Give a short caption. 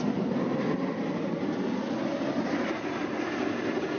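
Biomass sawdust burners firing: a loud, steady rushing noise of the flame jetting from the burner mouth together with the burner's air blower.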